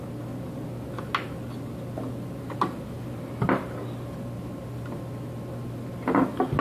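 Scattered light clicks and taps of plastic and metal as a part is pushed and worked into the metal case of a Cisco AP541N access point, catching on the circuit board instead of snapping in. A short cluster of louder clacks comes near the end.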